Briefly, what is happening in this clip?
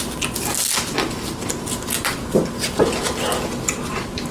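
Chewing a mouthful of raw tomatillo.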